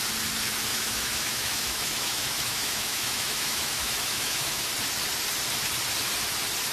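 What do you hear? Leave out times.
Waterfall pouring down beside the path and splashing onto wet stone and rocks.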